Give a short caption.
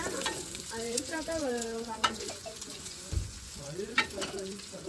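Prawns sizzling in oil on an iron griddle pan while a metal spatula stirs and scrapes them, with sharp clinks of metal on metal.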